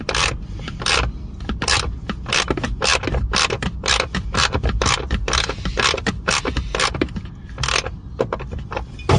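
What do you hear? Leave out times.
Socket ratchet clicking in runs of sharp strokes with short pauses, driving in the screws that hold the replacement blower motor in a 2008 Pontiac G5's HVAC housing.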